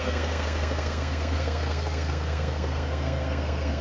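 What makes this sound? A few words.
bulldozer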